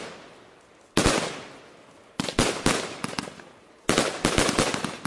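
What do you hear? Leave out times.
A 100-shot 25 mm fireworks cake firing shot after shot.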